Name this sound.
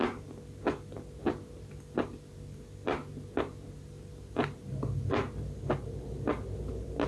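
chalk chewing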